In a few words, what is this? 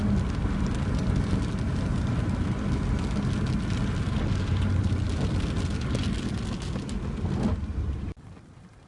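rain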